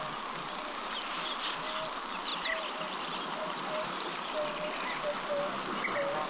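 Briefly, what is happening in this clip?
Steady drone of insects with scattered short bird chirps.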